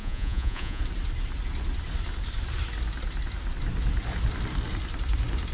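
Steady low rumble of a ferry under way, its engines and hull vibration heard from inside the ship, with a few faint clicks.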